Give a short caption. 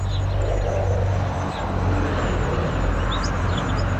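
Small birds calling with short, high chirps, scattered throughout, over a steady low hum and a soft hiss of outdoor noise.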